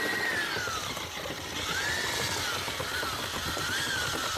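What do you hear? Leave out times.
Corded electric drill with a paddle mixer running in a bucket of wet concrete mix.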